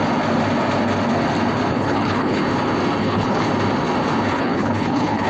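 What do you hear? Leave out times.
Steady background hum and hiss of room tone, with a low drone and no distinct events.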